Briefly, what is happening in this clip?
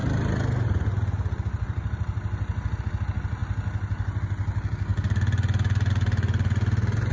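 Small engines running steadily.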